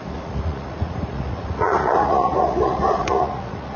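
Dogs barking, a run of repeated barks starting about halfway through, over a low steady rumble, with one sharp click near the end.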